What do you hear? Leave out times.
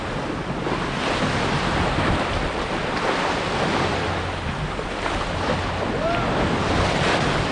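Water rushing and splashing along a sailboat's hull and bow wave as it sails, with wind buffeting the microphone.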